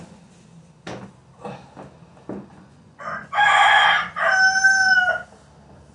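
A rooster crowing once, about three seconds in: a crow of about two seconds in several parts, ending on a long held note. Before it, a few light knocks.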